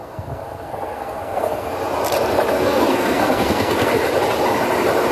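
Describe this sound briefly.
Red-and-white Kintetsu electric commuter train approaching and running past at speed.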